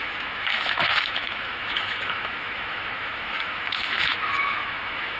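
Hand trowel scooping a mulch-and-garden-soil mix and dumping it into a plastic planter pot: sharp scrapes and crumbly rustles, the loudest about two-thirds of a second in, more around one second and again about four seconds in.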